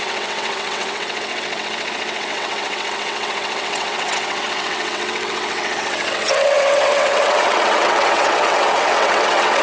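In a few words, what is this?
diesel engine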